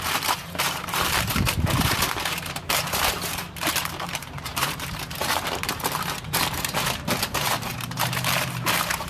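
Heavy-duty aluminium foil crinkling as it is folded and pressed by hand into a bowl, an irregular run of crackles that keeps going.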